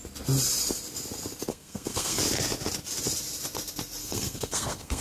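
Fabric rustling and scratching as a kitten shifts and steps about on a soft cushion, with many small irregular clicks and scuffs, starting about half a second in.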